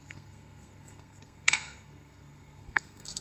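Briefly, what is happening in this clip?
A plastic spoon stirring mashed bananas into creamed butter and brown sugar in a stainless steel mixing bowl, knocking and scraping against the metal side.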